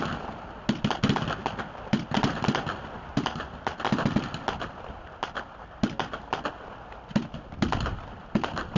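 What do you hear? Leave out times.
Small fireworks display going off without a break.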